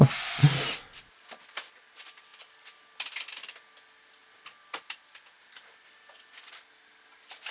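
A brief rushing noise in the first second, then scattered light clicks and taps of a cordless drill, bar clamps and plywood strips being handled and set down on a cast iron saw table.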